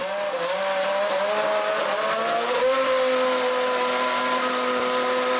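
Racing car engine at high revs, starting suddenly and rising in pitch with small wobbles over about three seconds, then holding one steady note.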